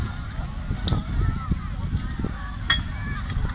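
Indistinct voices of people chattering in the background over a steady low rumble, with two sharp clicks, one about a second in and one near three seconds.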